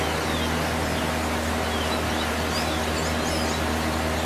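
Boat motor running at a steady drone as the boat moves along the river, with small birds chirping faintly and briefly over it.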